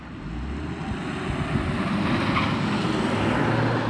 Soundscapes > Urban
Car passing by 8
car, city, driving, tyres